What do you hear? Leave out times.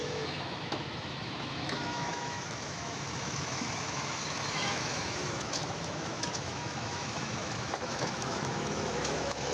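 Egg batter pancakes sizzling in a large wok of hot oil, over steady roadside traffic noise and faint voices.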